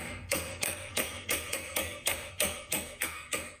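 Light hammer taps on a nut threaded onto the end of an Align AL-200S power feed's gear shaft, about three a second and a dozen in all, each with a short ring, knocking the shaft loose so the nylon gear can come off.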